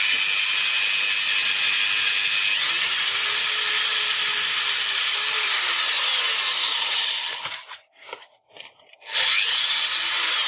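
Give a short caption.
Electric drill turning a step (cone) drill bit through a sheet-metal panel to enlarge a hole.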